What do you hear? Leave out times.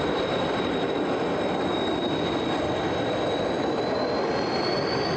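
F-15 Eagle's twin afterburning jet engines at full afterburner on takeoff.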